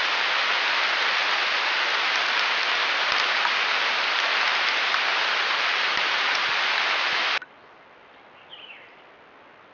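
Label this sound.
water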